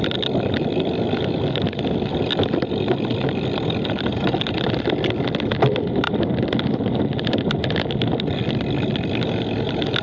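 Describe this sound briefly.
Cyclocross bike ridden hard over a rough race course: a steady rush of wind and tyre noise with frequent rattling clicks and knocks from the bike.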